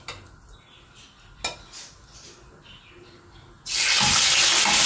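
A couple of faint clicks, then about four seconds in marinated chicken pieces drop into hot oil in a frying pan and start sizzling loudly as they begin to shallow-fry.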